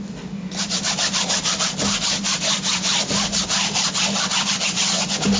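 Quick back-and-forth scrubbing strokes on a stretched canvas, rubbing paint into the surface, starting about a second in at about six strokes a second.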